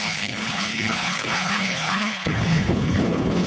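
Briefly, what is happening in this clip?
Motocross bike engines revving, their pitch rising and falling again and again as riders work the track.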